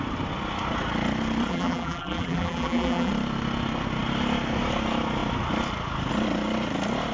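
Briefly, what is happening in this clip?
KTM dirt bike engine running on a dirt trail ride, its pitch rising and falling as the throttle opens and closes.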